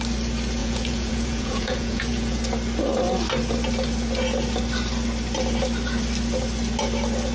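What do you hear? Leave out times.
Creamy Alfredo sauce and shrimp cooking in a pan with a light sizzle, stirred with a utensil that clicks against the pan now and then, over a steady low hum.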